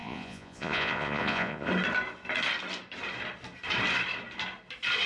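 Wooden bed slats clattering and knocking in a run of irregular bursts as a collapsed slatted bed frame is worked back into place.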